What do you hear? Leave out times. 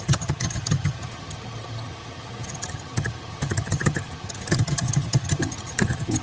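Typing on a computer keyboard.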